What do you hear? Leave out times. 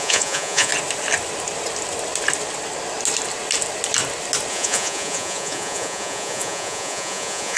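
Light clicks and taps of a plastic canning tool against a glass mason jar of meat sauce as the tool is worked down inside the filled jar.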